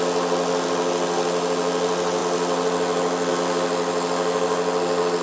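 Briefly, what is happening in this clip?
Paramotor engine and propeller running at a steady speed, a constant droning hum with no change in pitch.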